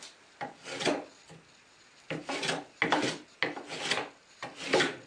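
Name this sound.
hand plane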